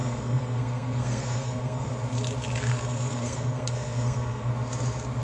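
Dried charcoal peel-off face mask being peeled off skin by hand, a few faint sticky crackles and scrapes, over a steady low hum.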